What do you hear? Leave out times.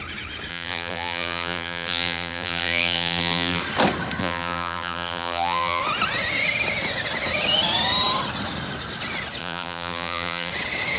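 Electric RC monster trucks' motors whining, their pitch rising and falling again and again as the trucks accelerate and slow.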